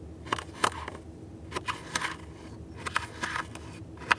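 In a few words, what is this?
kinetic sand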